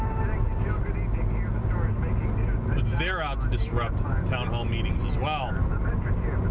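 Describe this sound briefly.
Steady low road and engine rumble inside the cabin of a car moving at highway speed.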